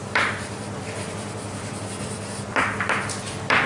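Writing on a board: one sharp tap about a third of a second in, then a few more quick taps and strokes near the end, over a faint steady hum.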